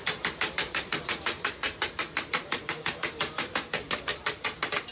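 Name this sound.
spatula on griddle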